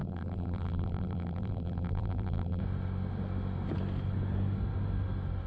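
A 2007 Honda Ruckus's 49cc single-cylinder four-stroke scooter engine running steadily while riding, with a brief click about three and a half seconds in.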